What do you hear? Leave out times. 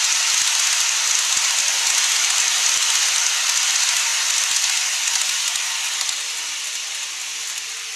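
N-gauge model electric trains running on the layout's track.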